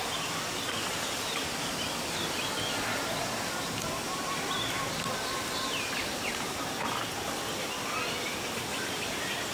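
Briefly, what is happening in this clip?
Outdoor ambience.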